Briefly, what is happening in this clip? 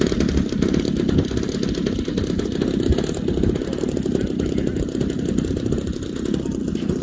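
Engine of a 1/3-scale RC plane running with its propeller spinning, carrying on through the plane's takeoff run along the strip.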